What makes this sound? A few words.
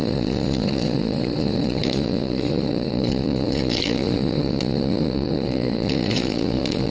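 handling noise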